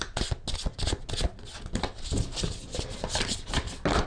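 A tarot deck being shuffled by hand: a quick, uneven run of soft card clicks and flicks as the cards slide against each other.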